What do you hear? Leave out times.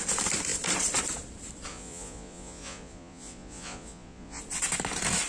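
Paper pages of a softcover book rustling and crinkling as a Persian kitten paws at them and bites them, with scattered small taps and scratches.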